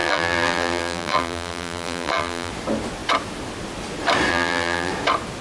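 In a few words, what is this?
clock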